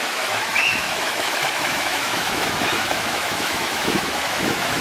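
Pool water splashing and churning steadily as swimmers stroke and kick.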